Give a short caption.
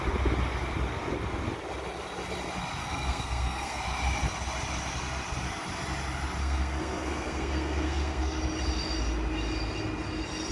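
Regional diesel multiple unit train running on the station tracks, a steady rumble of wheels and engine.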